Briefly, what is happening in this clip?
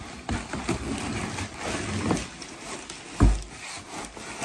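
Cardboard shipping box being cut open with a small blade and handled: scraping and rustling, with scattered knocks and thumps.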